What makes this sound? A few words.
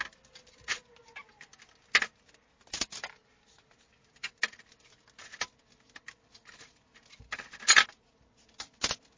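table saw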